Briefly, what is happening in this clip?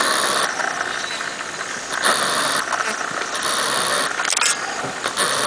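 White rhinoceros drinking at the water's edge: bouts of slurping and sucking water.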